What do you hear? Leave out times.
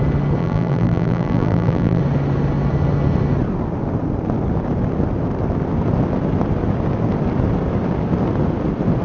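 Camera drone flying, its propellers whining over a steady rush of wind on the microphone.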